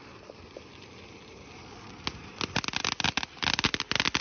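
Ground fountain firework spraying sparks with a steady, slowly swelling hiss. About two seconds in, it breaks into loud, rapid crackling pops that come several times a second.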